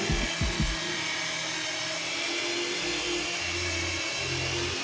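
Corded electric drill mounted in a drill stand, running steadily as it bores into a block of wood.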